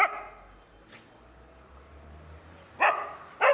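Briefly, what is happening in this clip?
Stray dogs barking and growling over scattered food.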